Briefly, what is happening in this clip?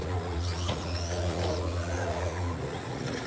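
Electric RC racing trucks running laps. Their motor whines rise and fall as they accelerate and slow, with a few brief knocks, over a steady low hum.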